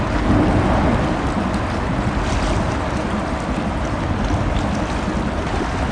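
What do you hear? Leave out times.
Wind buffeting the microphone with a low, uneven rumble over a steady wash of sea water, with a few faint ticks.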